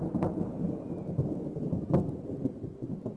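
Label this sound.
thunder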